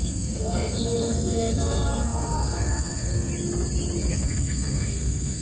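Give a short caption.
Birds chirping in many short repeated notes over a steady, high insect buzz, with low wavering sustained tones underneath for much of the time.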